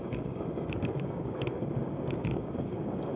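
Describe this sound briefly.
Wind rushing over the microphone and tyre roar on asphalt as a road bicycle coasts downhill at about 35 mph, with scattered sharp clicks and knocks.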